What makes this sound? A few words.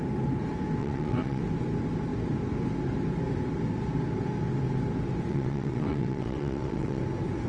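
ventilation fan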